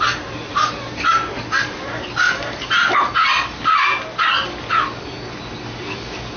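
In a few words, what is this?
puppy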